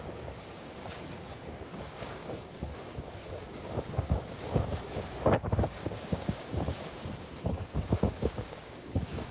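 Tropical Cyclone Seroja's winds blowing through trees and buffeting the microphone in heavy gusts, which grow stronger and more frequent about four seconds in.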